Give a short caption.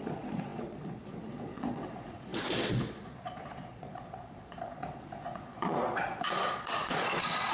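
Flathead screwdriver turning out the screws of a light-switch cover plate, with scattered small clicks and scrapes of metal on screw and plate.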